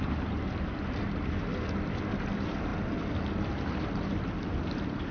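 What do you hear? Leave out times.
Steady wind noise on the microphone, a low rumble, over a wash of rippling water.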